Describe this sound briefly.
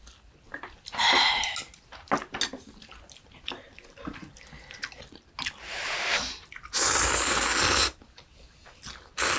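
People slurping instant ramen noodles and chewing, in a string of short slurps with quieter chewing between.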